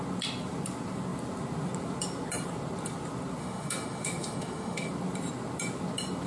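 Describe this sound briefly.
Metal fork clinking and scraping against a dinner plate: about fifteen light, irregular clinks over a faint steady background hum.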